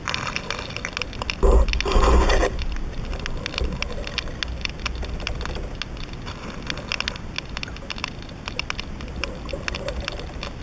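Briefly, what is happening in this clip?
Underwater sound heard through a GoPro's waterproof housing: a steady crackle of many small sharp clicks.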